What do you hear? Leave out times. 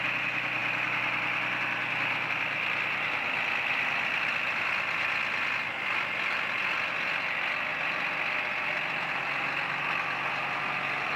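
John Deere 8400 tractor's six-cylinder diesel engine running steadily at an even speed.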